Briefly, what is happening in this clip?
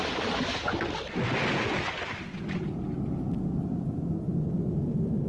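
A loud water splash as something plunges into a lake.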